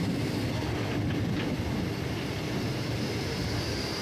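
Passenger train coaches rolling past with a steady low rumble of wheels on the rails, with a couple of faint clicks in the middle.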